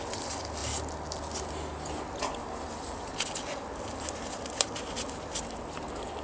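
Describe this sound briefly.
Light metallic clicks and taps as cam followers are handled and slid into their bores in the Rover V8's aluminium block.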